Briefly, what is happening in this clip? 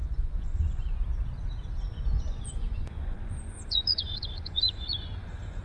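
A small bird calls with faint high chirps.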